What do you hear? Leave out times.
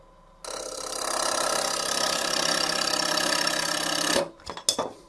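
A wood lathe spinning a blank while a turning tool cuts it, with a fast, even rhythmic chatter.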